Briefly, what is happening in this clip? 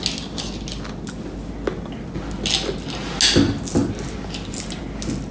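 M&M candies being picked off a ceramic plate by hand: scattered small clicks and taps of the hard candy shells on the plate.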